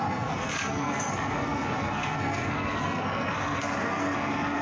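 Tractor diesel engine idling steadily, with a few light clinks about half a second in.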